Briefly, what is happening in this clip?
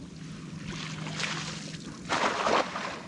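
Water sloshing and splashing.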